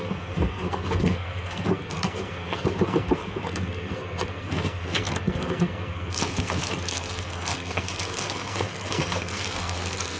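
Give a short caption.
Plastic packaging bags and bubble wrap crinkling and rustling as hands handle items in a cardboard box, with scattered taps and clicks.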